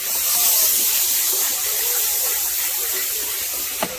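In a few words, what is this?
chemical reaction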